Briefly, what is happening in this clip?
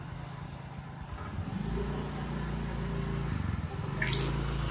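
Motor scooter's small engine running.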